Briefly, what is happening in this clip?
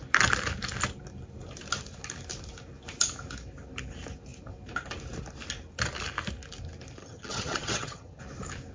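Rustling and crinkling of small cosmetic items and their packaging being handled and packed into a small fabric pouch, with scattered light clicks and taps at irregular moments.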